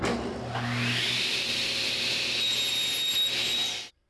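A power tool's motor spinning up, its whine rising over the first second and a half and then running steady, with a thin high tone joining near the end before it cuts off suddenly.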